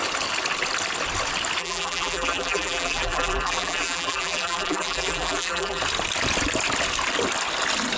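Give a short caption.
Water running steadily from a pipe spout and splashing into a trough below, as a plastic bottle is held under the stream to fill.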